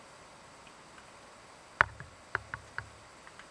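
A sharp click about one and a half seconds in, then several lighter clicks and taps: a power cable's plug being handled and pushed into a tablet's power connector.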